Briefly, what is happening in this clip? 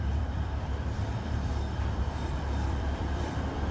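Alishan Forest Railway diesel locomotive hauling a freight train into the station, its engine drone and running noise growing steadily louder as it approaches.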